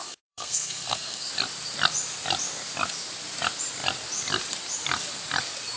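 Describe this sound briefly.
Pigs grunting and squealing in short, irregular calls over a steady high insect drone.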